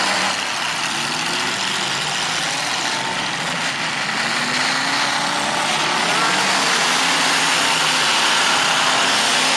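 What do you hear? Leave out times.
Many demolition derby cars' engines running and revving together in a loud, continuous roar, their pitches rising and falling over one another.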